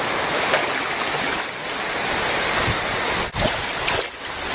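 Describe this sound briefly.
Swimming pool water splashing and sloshing close to the microphone as a person swims alongside.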